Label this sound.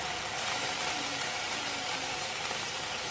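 frying food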